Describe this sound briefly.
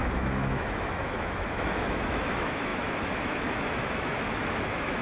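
Waterfalls and cascades over travertine ledges: a loud, steady rush of falling water, its level shifting abruptly several times.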